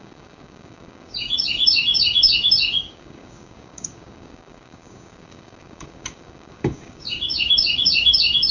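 Two short, fast chirping trills about six seconds apart, each a quick run of repeated high notes, with a few sharp clicks, like mouse clicks, in between.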